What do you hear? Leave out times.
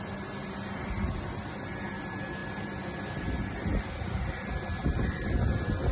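Steady mechanical hum with a faint high whine that comes and goes.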